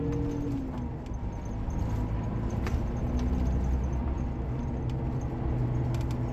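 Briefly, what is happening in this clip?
Scania K360IB bus's DC13 diesel engine running under way, its pitch rising and falling several times as the revs change, with many short rattles and clicks throughout.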